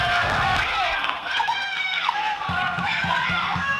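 Crowd noise at a small football ground, cut off abruptly about a second in, followed by players shouting to each other during open play, with a quick run of low thuds near the end.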